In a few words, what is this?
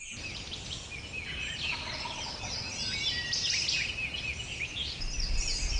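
turkey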